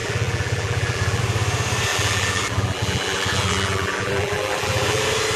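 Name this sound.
motor scooter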